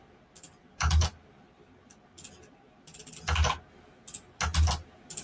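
Typing on a computer keyboard: a few short clusters of key clicks, about a second in, around three and a half seconds in and near five seconds, with near silence between.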